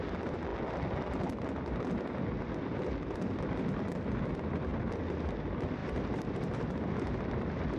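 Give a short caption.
Fireworks going off in quick succession, the bangs and crackles of many shells running together into a steady rumble.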